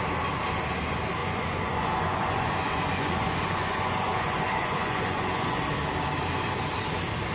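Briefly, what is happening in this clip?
Passenger coaches of an Indian Railways superfast express passing close by at high speed: a loud, steady rush and rumble of wheels on the rails.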